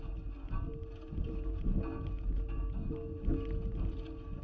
contact mic recording of a water trough on the South Dorset Ridgeway. SDRLP project supported by HLF and Dorset AONB.
Dorset, UK, August 2014